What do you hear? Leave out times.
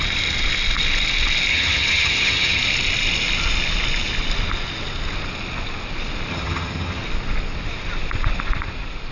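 Riding a bicycle: wind buffeting the handlebar-mounted camera's microphone over a steady rumble of the ride, with scattered sharp clicks and rattles from the bike.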